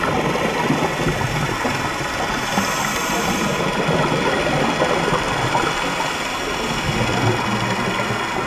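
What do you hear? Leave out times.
Underwater.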